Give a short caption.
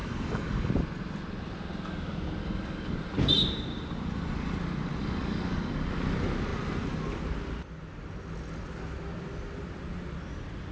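Steady low rumble of a vehicle engine and road traffic.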